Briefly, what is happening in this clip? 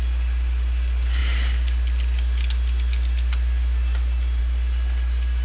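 A few computer keyboard and mouse clicks.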